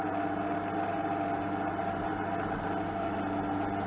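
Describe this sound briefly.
Motorcycle engine running at road speed, heard from a handlebar-mounted camera along with wind and road noise.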